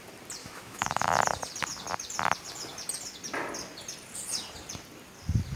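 Small birds chirping, many short high chirps that slide down in pitch, with a brief buzzy sound about a second in and a low rumble near the end.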